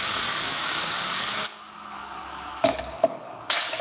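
Compressed air from an air compressor blasting a fidget spinner held in a vise, a loud hiss that cuts off suddenly under two seconds in. Near the end come three sharp clattering knocks as a plastic cup with bolts in it is dropped onto the spinning spinner.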